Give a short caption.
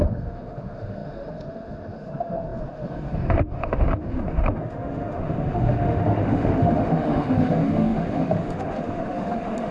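Underwater sound of a scuba diver breathing through a regulator.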